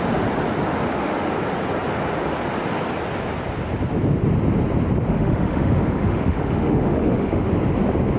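Ocean surf washing in on a beach, then, from about four seconds in, a louder, lower sound of waves breaking and splashing against the rocks of a jetty, with wind buffeting the microphone.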